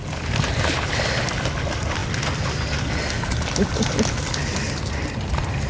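Dogs running and splashing through a shallow puddle: a steady wash of splashing and paw strikes in water, with a low rumble underneath.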